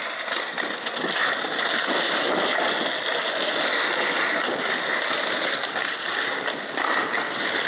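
Skateboard wheels rolling over rough asphalt: a steady gritty rolling noise, with a short knock about six and a half seconds in.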